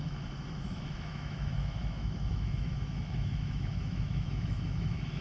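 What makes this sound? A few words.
golf club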